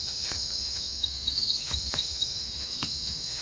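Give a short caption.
Night insects, crickets, trilling steadily and faintly.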